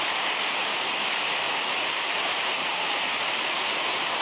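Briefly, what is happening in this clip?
Steady outdoor rushing noise, like falling water or wind, with no distinct events.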